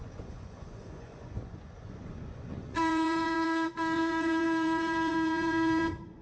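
Streetcar air horn sounded in two blasts, a short one about two and a half seconds in and a longer one of about two seconds right after, one steady note, over the low rumble of streetcars rolling on rails.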